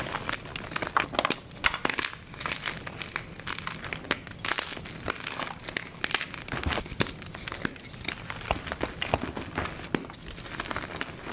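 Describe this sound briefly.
Blocks and chunks of dyed gym chalk being crushed, a dense run of crunches and crackles.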